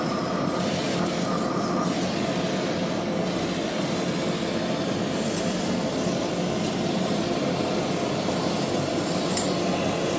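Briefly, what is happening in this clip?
Gas welding torch flame burning with a steady, even rush of noise while a brass pot is heated on firebricks.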